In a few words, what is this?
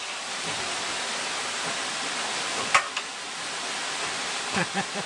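running water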